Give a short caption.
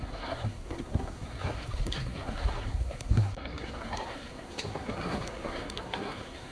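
Water splashing and lapping against a sea kayak's hull as it is paddled along, with irregular low buffeting of wind on the microphone.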